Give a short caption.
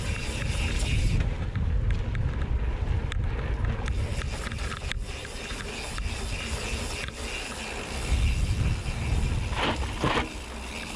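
Wind buffeting a handlebar-mounted camera's microphone while a mountain bike rolls over dirt paths and tarmac, with scattered knocks and rattles from the bike over bumps.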